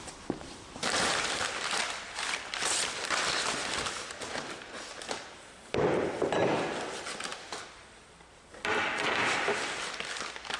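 Packaging of new exhaust parts rustling and crinkling in several loud bursts, with small clicks and knocks as it is handled.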